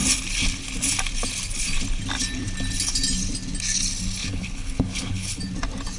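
Footsteps brushing and crackling through dry, matted grass and stubble, with irregular crackles.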